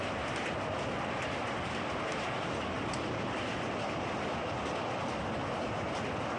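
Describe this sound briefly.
Passenger train running at speed, heard from inside a coach: a loud, steady noise of wheels on rail.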